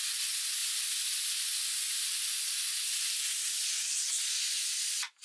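Pressure cooker letting off steam through its lid valve: a loud, steady hiss that cuts off briefly twice near the end.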